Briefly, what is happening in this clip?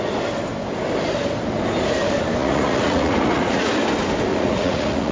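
Norfolk Southern EMD SD70ACe diesel locomotive approaching with a low engine rumble.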